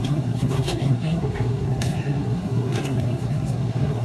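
Chef's knife slicing through cooked chicken breast on a wooden cutting board, a string of irregular soft knocks and scrapes as the blade goes through and meets the board, over a steady low hum.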